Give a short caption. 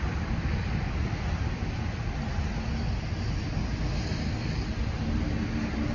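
Trailer refrigeration unit running steadily, a continuous low rumble with a mechanical hum.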